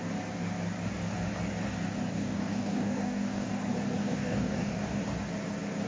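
Steady low machine hum over a faint hiss, unchanging throughout.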